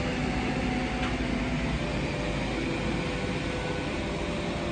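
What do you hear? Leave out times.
Heavy-haul convoy running slowly: a truck's diesel engine and the multi-axle Goldhofer modular trailer's machinery making a steady low rumble, with a faint whine that slowly rises in pitch.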